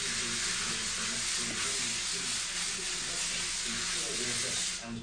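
Plastic devilling float, its screw tip just proud of the face, rubbed over fresh sand-and-cement render: a steady scratchy hiss that fades out about four and a half seconds in. The rubbing compresses the render and scores a scratch key into it for a skim coat.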